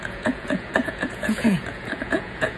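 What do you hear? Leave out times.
A woman's short, involuntary vocal sounds during an epileptic seizure.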